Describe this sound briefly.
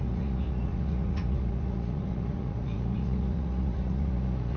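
Metro Cammell EMU train slowing to a stop and standing at the platform, heard from inside the car as a steady low electrical and mechanical hum.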